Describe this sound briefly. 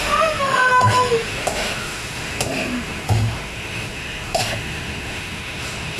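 Beef strips and onions sizzling in a steel wok while a metal spoon stirs them, clinking and scraping against the wok.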